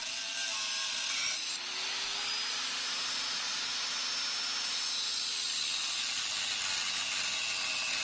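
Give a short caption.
Chicago Electric angle grinder with a cut-off disc cutting through the tractor's sheet-steel frame, its motor whine rising and falling in pitch as the load on the disc changes.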